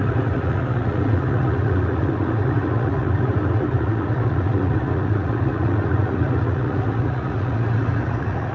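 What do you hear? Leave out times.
Electric motor and belt-and-pulley drive of a stainless-steel honey extractor running steadily, a loud low hum with mechanical whirr.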